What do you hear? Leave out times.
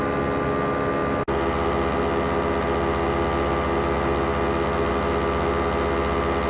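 Paramotor engine and propeller running steadily in flight, heard close up from the pilot's position.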